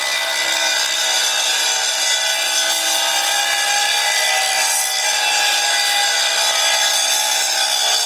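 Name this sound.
angle grinder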